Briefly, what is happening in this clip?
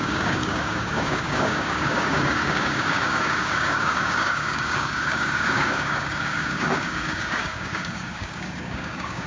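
Fendt 936 tractor's diesel engine running under load with an FAE forest mulcher's rotor spinning, shredding young pine trees, with a steady high whine and scattered cracks and knocks of wood being chipped.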